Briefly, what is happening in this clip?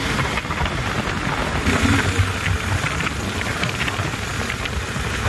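Motorcycle running at road speed, its engine rumble mixed with wind rushing over the microphone.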